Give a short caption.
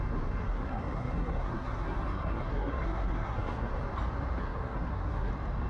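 Freight cars of a train rolling past at close range: a loud, steady rumble of steel wheels on the rails.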